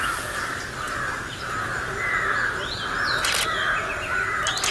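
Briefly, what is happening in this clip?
Forest birds calling.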